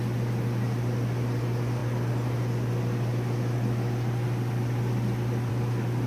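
Steady electrical hum with an even hiss from the reef aquarium's running equipment, its pumps and circulation.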